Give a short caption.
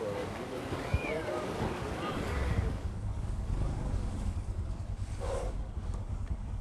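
Sea waves washing in, with wind buffeting the microphone.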